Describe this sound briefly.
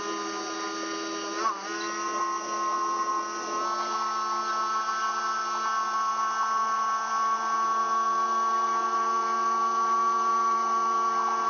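A small motor whining steadily at a fixed pitch.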